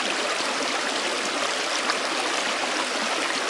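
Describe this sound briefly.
Shallow stream running over stones, a steady rush of water.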